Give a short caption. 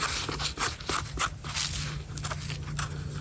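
A mushroom knife and its brush scraping soil off the stem of a freshly picked bolete: a long run of short, irregular scrapes and crackles.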